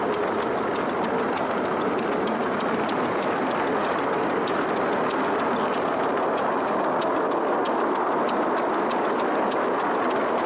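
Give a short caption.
Miniature steam locomotive and train drawing away and running.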